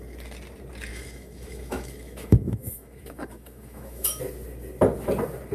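An insulated drink tumbler is set down on a table with a sharp thud about two and a half seconds in, followed by a few lighter knocks and clinks of tableware.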